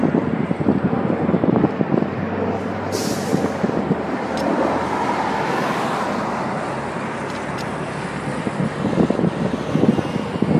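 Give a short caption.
Road traffic on a multi-lane city street: a steady noise of passing cars that swells and fades as vehicles go by.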